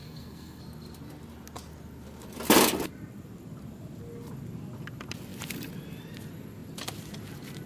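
Wood fire crackling in the firebox of a small brick kiln, with scattered small pops and one loud, short crack about two and a half seconds in.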